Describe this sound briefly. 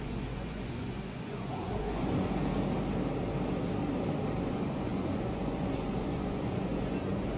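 Olive oil mill machinery running steadily, with a constant low hum.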